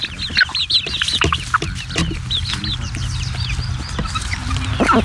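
Flock of young hens cheeping and clucking in a busy stream of short, high calls, with a duck quacking about five seconds in.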